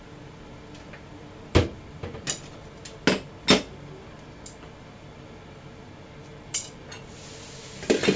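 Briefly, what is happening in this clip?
Kitchen clatter: about a dozen scattered clinks and knocks of cookware and utensils over a faint steady hiss.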